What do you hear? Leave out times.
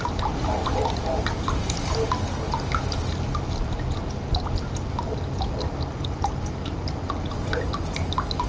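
Small stream running water, trickling steadily with many quick little drips and plinks.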